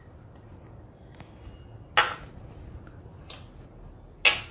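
Two short clinks about two seconds apart, with faint light ticks between them, as small glass ingredient bowls are handled around a steel cooker pot.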